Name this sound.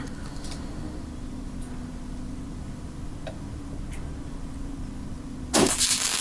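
MIG welder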